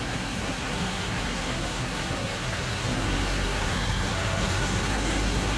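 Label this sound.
truck engine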